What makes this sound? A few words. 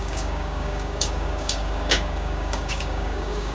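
ruler and marker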